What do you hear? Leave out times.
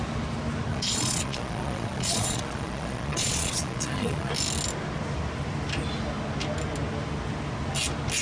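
Hand ratchet and socket tightening the U-bolt nuts on a leaf-spring mounting plate, clicking in bursts as the handle swings back.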